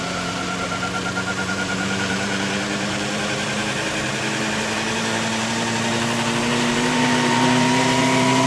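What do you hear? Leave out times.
Electric RC scale helicopter with a 2 m rotor spooling up.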